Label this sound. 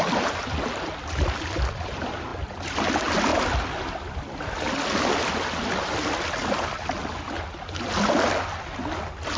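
waves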